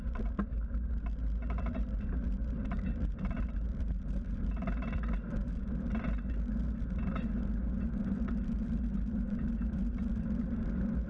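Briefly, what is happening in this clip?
Steady rush of wind buffeting a bicycle-mounted camera's microphone, mixed with knobby tyre and road rumble on asphalt as the bike rolls along.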